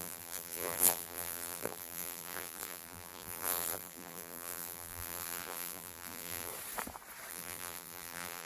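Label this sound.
footsteps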